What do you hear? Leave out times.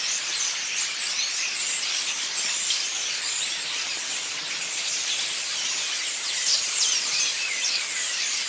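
A large flock of small birds chirping and twittering all at once, many overlapping calls forming a steady high chatter.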